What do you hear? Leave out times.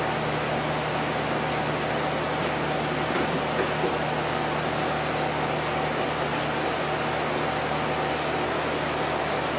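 Scattered knocks and clicks of hands working parts and the plastic sheet against a pickup truck's inner door panel.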